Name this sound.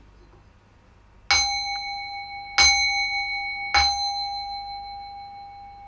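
singing bowl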